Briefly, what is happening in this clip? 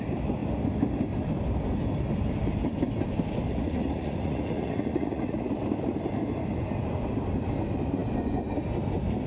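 Freight train of empty intermodal well cars rolling past: a steady rumble of steel wheels on rail with clickety-clack over the rail joints.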